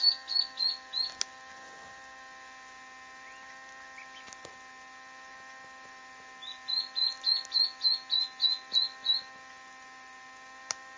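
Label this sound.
duckling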